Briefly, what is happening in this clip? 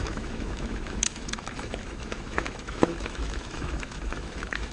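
Mountain bike riding over a rocky gravel trail: tyres crunching on loose stones, with frequent short clicks and knocks from the bike rattling over rocks.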